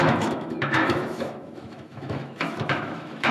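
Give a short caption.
Irregular knocks and clatter of hard objects being handled.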